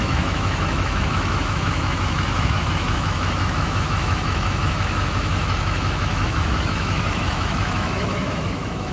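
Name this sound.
truck engine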